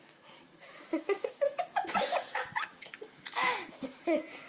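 Giggling laughter in quick repeated bursts, starting about a second in.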